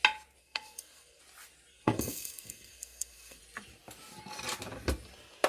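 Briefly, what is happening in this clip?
A utensil tapping against a frying pan as sautéed mushrooms are scraped out into a plastic bowl of beaten eggs.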